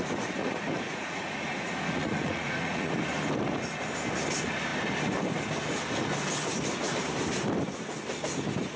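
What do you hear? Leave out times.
Train running at speed, heard from on board: a steady rumble of wheels on rails with frequent irregular clicks and clatter.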